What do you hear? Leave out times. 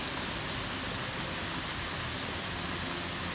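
Waterfall splashing down a rock face close by: a steady, dense rush of falling water.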